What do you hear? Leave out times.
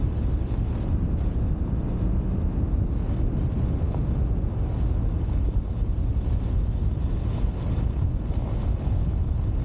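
1999 Ford F-250 pickup driving on a dirt road in four-wheel drive: a steady engine hum and tyre noise on gravel, with wind rushing over a microphone mounted outside the truck.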